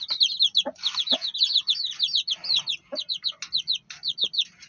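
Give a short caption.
Young chicks peeping in a constant stream of rapid high cheeps, with a hen clucking now and then and scattered light knocks.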